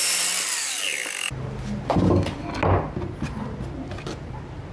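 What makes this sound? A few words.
miter saw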